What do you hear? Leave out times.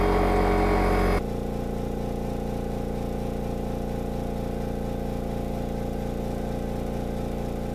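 Two air compressors running one after the other for comparison.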